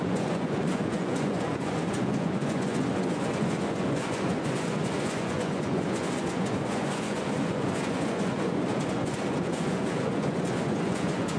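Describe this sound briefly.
Seed-potato sizer and cutter line running steadily: a dense, even rattle of sizer rolls, conveyor chains and potatoes tumbling through the machine.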